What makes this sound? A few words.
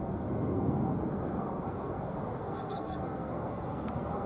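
jet airliner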